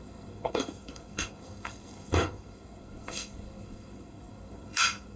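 Sharp plastic clicks and knocks as a power adapter plug is worked into an extension-reel socket, six in all, the loudest about two seconds in and another near the end.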